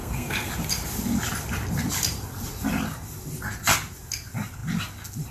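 A dog and a schnoodle puppy play-wrestling, making short, irregular growls and huffs with brief scuffles.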